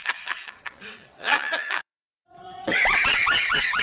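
A man laughing hard. After a brief silence about halfway through, another man laughs louder in quick, rhythmic bursts, about five a second.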